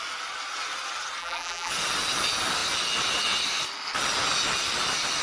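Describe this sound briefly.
Handheld angle grinder grinding the steel bars of an iron window grill.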